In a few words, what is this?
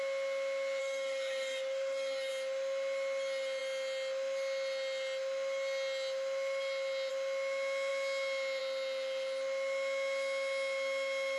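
hair trimmer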